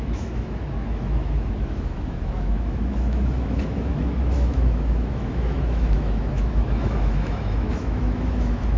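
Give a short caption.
Steady low rumble of city traffic from the streets below, with a few faint clicks over it.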